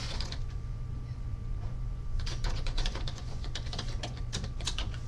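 Irregular light clicks and taps, in quick runs about two and a half seconds in and again about four and a half seconds in, with a brief rustle near the start, over a steady low hum.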